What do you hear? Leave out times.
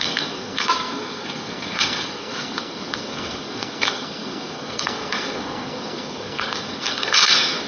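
Lock pick and tension wrench clicking against the pins and plug of a clear acrylic practice padlock during single pin picking: sparse, irregular sharp clicks.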